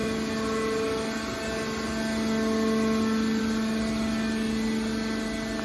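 Hydraulic power unit of a scrap metal baler running: its electric motor and hydraulic pump give a steady hum with a whine, holding one pitch throughout.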